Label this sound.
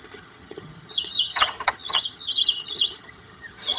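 chirping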